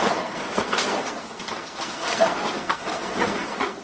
Parque Santander., Cra., Mompós, Bolívar, Colombia - Bodega de reciclaje
Una bodega de reciclaje donde compactan botellas de plástico, cartón y chatarra.
Depresión Momposina, Bolívar, Colombia, 2 May 2022, 10:52